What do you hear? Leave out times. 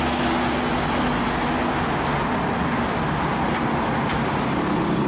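Urban road traffic: vehicles, likely including buses, running and passing in a continuous noisy wash.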